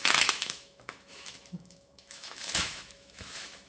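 Bubble wrap twisted and popped by hand: a quick rattle of pops and crinkling in the first second, then a few single pops.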